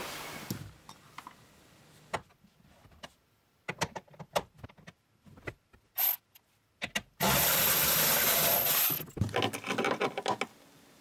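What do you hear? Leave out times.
Plastic trim clicking and rattling as it is worked off a car's door pillar.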